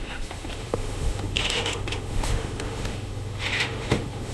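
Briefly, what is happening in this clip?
Hard plastic LEGO Technic pieces clicking and rubbing as they are handled and pressed together, with several sharp clicks and a few short scraping rustles spread through.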